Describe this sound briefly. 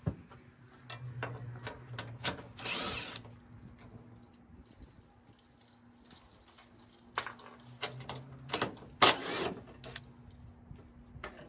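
A cordless drill runs in short spurts, backing bolts out of a pickup bed's sidewall. Loud clatters of metal parts and tools are set down or dropped on the bed in between.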